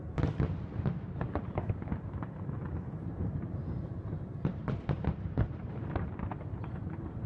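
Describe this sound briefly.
Aerial fireworks shells bursting in an irregular, rapid succession of sharp bangs over a continuous low rumble.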